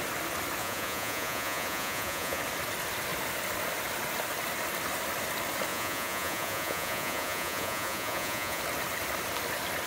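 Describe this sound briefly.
Water pouring over a small stepped weir into a shallow stream: a steady, even rushing.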